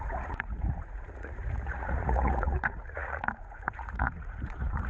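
Water sloshing against the microphone: a steady low rumble with scattered clicks and bubbling.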